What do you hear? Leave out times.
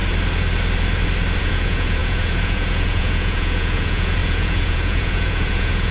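Piston engine and propeller of a light single-engine aircraft droning steadily, heard inside the cockpit, with no change in pitch.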